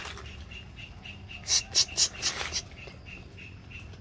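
A squirrel caught in a wire-mesh cage trap up in a tree, with four short, sharp, high sounds close together about two seconds in. A faint high chirp repeats evenly in the background.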